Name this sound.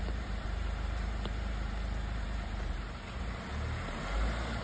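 car engine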